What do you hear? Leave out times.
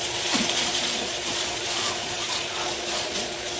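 Clear plastic film wrapping crinkling and rustling as hands pick at it and pull it open.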